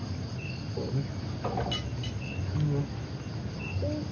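Night-time chorus of crickets and other insects: a steady high trill, with short chirps now and then. A light clink of dishes comes about two seconds in.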